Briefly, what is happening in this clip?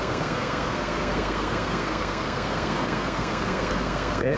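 Steady rush of a mountain stream running over rocks.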